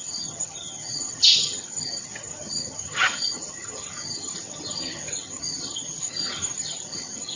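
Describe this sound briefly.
Jungle insects keep up a steady high-pitched drone.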